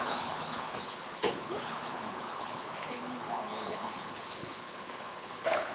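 Cicadas buzzing in a steady, high, continuous drone, with a short knock about one and a half seconds in and another near the end.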